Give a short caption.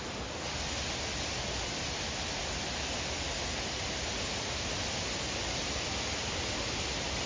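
A river in flood after heavy rain rushes over rocky rapids below a dam weir: a loud, steady rush of churning water.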